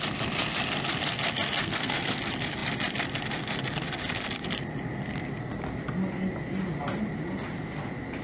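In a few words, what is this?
boiling pot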